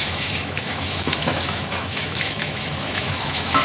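Egg-coated potato patties (perkedel kentang) deep-frying in hot oil in a wok: a steady crackling sizzle with scattered pops, and a sharp tap just after the start.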